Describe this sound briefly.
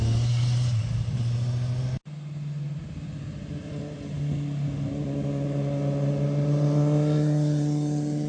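Motorcycles passing through a bend one after another. Their engines rise in pitch as they accelerate out of the curve and drop back at each gear change.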